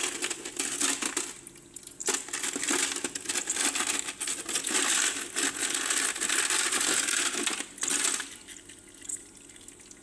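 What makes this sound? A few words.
ice cubes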